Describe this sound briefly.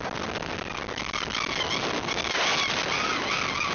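Steel Dragon 2000 steel roller coaster in motion, heard from aboard the train: steady rushing wind on the microphone over the train's rumble. Riders scream throughout.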